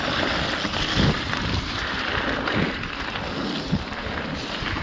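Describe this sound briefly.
Mountain bike riding downhill on a dirt and rock trail: wind rushing over a handlebar-mounted action camera's microphone, mixed with tyre noise on loose dirt and leaves and occasional knocks and rattles from the bike going over rough ground.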